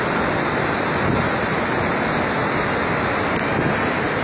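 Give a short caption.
Waterfall and river rapids pouring over rocks: a steady rush of white water, even throughout.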